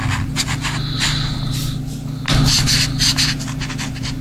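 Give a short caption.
Felt-tip marker rubbing on paper in short back-and-forth colouring strokes, faint and in irregular bursts.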